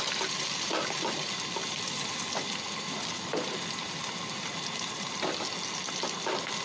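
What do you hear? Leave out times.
Breaded razor clams frying in a pan: a steady sizzle with a few sharp pops and crackles.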